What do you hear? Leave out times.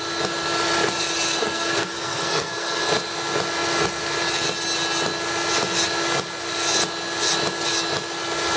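Dremel rotary tool with an abrasive cut-off wheel running at speed and grinding through a small metal pipe: a steady motor whine with gritty cutting noise that swells and eases as the wheel is pressed in and backed off.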